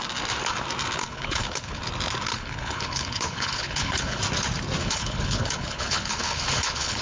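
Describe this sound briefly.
Kick scooter rolling along a concrete sidewalk: a steady rumble of small hard wheels on the pavement, with many sharp, irregular clicks and rattles.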